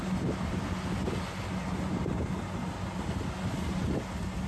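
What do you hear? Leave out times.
Kubota DC-70 combine harvester's diesel engine running steadily, with irregular knocks from the machine over the hum.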